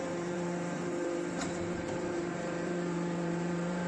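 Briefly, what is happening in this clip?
Hydraulic scrap-metal baler running as it compresses steel turnings: a steady motor and pump hum with a whine.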